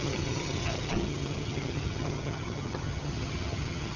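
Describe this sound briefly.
Road traffic crossing at a railway level crossing: a car and a moped drive past close by, with a steady low rumble of engines and tyres.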